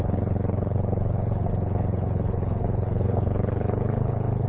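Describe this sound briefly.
Kawasaki Versys 650's parallel-twin engine running steadily at cruising speed on a gravel road, heard from the rider's own camera.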